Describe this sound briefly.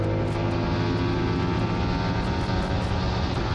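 Yamaha MT-15's 155 cc single-cylinder engine running at highway speed under heavy wind rush on the microphone. The engine note shifts in pitch a couple of times as the bike slows from about 135 km/h and is shifted down from sixth through fifth to fourth gear.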